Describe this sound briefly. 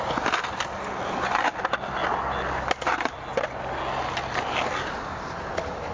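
Skateboards on a concrete skatepark: urethane wheels rolling over the concrete, with repeated sharp pops and board-slap landings scattered through it.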